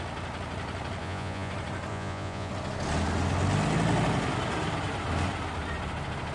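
Isuzu Giga dump truck's diesel engine idling steadily, then revving up for about two seconds a little past the middle and settling back to idle, as the truck is tried in first gear on its newly replaced clutch lining.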